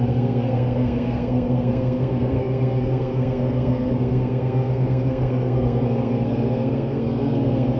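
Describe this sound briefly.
RC boat's motor running, picked up by the bow-mounted camera.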